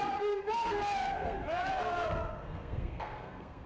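Loud shouting voices: about three long, high yelled calls in the first two and a half seconds, trailing off after that.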